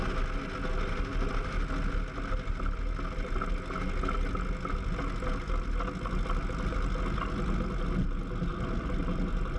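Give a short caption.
Cessna 150's Continental O-200 four-cylinder engine and propeller running steadily, heard close up from outside the airframe as the plane rolls along the pavement.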